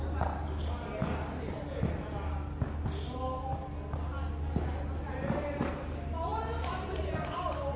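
Players and onlookers talking over each other across a court, with a basketball bouncing a few sharp times on plastic modular court tiles in the first three seconds, over a steady low hum.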